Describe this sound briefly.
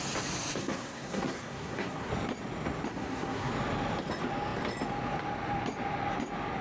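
West Midlands Railway Class 323 electric multiple unit running slowly past at close range, its wheels clacking over pointwork with a steady rushing noise.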